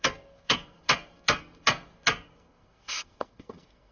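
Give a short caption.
Hammer striking a hand impact driver seated in a stuck brake rotor retaining screw to shock it loose. There is one blow.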